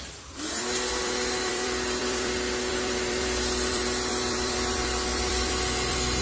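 DYLECT Ultra Flow Plus 1900-watt electric pressure washer: its motor picks up again about half a second in, rising quickly to a steady whine, with the hiss of the water jet spraying.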